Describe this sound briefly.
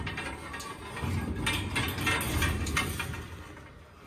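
Steel livestock pen gates and latches being worked open.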